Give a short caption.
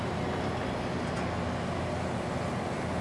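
Heavy excavator diesel engine running steadily under work.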